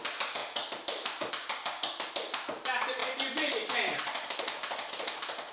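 Tap shoes on a wooden floor dancing the scuffle-dig-toe step at a fast tempo: a rapid, even run of metal taps, several strikes a second, repeating without a break.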